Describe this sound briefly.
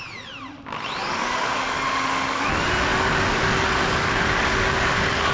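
AEG SB 500 RE impact drill boring into a concrete block, its motor running at full speed.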